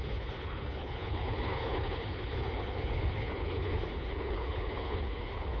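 Boeing 777-300ER's twin GE90-115B turbofans at takeoff thrust during the takeoff roll: a loud, steady rumble with a heavy low end.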